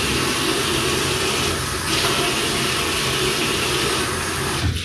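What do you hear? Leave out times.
Bathroom sink tap running steadily into the washbasin while the bowl is wiped by hand.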